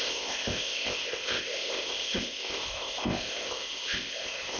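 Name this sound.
aerosol spray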